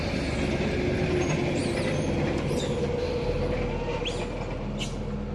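Loaded lorry driving past, its engine and tyres making a steady hum that eases off near the end. A few short, high squeaks sound over it.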